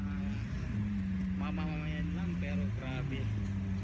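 Lamborghini V10 engine running at low revs close by, its pitch lifting briefly near the start and again about three seconds in.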